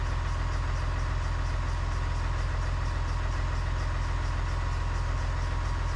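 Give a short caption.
Massey Ferguson tractor's diesel engine idling steadily, a deep even hum.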